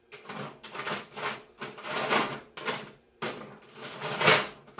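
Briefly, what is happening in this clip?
Ice cubes clinking and clattering as they are dropped into a tall glass, in several bursts.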